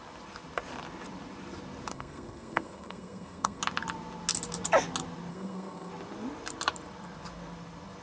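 Scattered light clicks and taps of hand tools, a wrench and a screwdriver, working a threaded insert into a plywood bench-pad base, with a quick run of clicks about halfway through.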